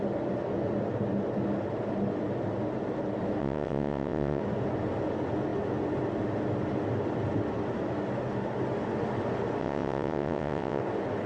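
Boeing T-X jet trainer's General Electric F404 turbofan and airflow heard inside the cockpit during the takeoff roll and liftoff: a steady drone with a few held tones.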